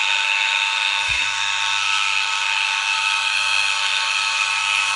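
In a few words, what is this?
hair trimmer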